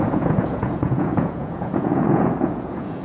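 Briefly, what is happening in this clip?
Fireworks display: aerial shells bursting in quick succession, the booms running together into a continuous thunder-like barrage.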